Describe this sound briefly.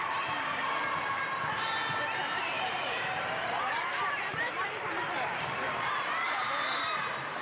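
Volleyballs being hit and bouncing, over a steady babble of many players' and spectators' voices and shouts in a large echoing hall.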